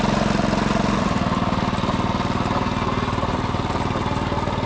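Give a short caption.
Engine of a Frontier OS18 portable bandsaw mill running steadily during milling of a white oak log.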